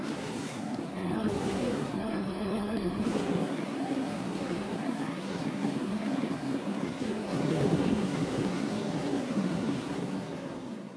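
Sea surf washing against shore rocks, with wind rumbling on the microphone. Steady throughout, fading out near the end.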